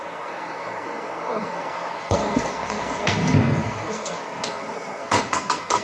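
A sharp knock, then a quick run of clicks and taps a few seconds later, as kitchen things are handled and set down on a table.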